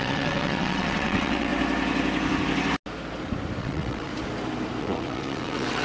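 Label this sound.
car engine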